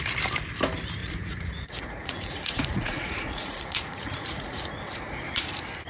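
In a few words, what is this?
snaps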